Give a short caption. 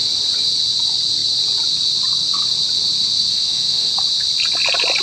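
Steady, high-pitched chorus of insects.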